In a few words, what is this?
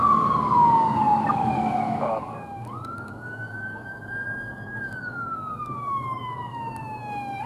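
siren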